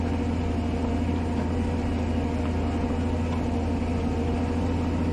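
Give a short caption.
Fendt tractor's diesel engine running at a steady pitch under load while pulling a plough.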